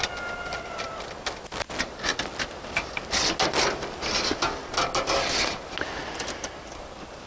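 Stiff 9-gauge steel fence wire clicking and scraping against a small metal wire rope clip as its two ends are threaded through by hand, with a busier run of rattling scrapes around the middle.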